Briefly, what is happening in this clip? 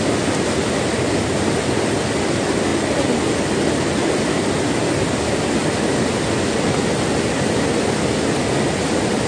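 Small waterfall pouring over a rocky ledge into a shallow river pool.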